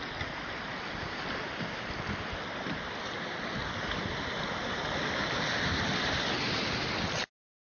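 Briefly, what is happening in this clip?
Rushing whitewater around a kayak running a small ledge waterfall on a river, a steady rush that grows louder as the boat goes over the drop.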